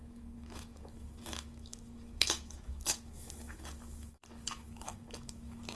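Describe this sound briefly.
Close-miked chewing and mouth smacking of raw salmon sashimi dipped in spicy fish sauce: many short wet clicks and smacks.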